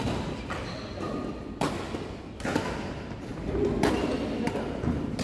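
Badminton rackets striking a shuttlecock in a rally: several sharp hits spaced a second or two apart, each ringing on briefly in a large hall.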